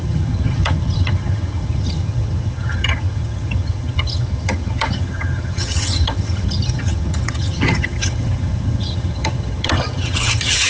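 A screwdriver prying an old rubber handlebar grip loose from a motorcycle handlebar: scattered sharp clicks of the tool against the bar, with scraping rubs of the rubber about halfway through and again near the end, over a steady low hum.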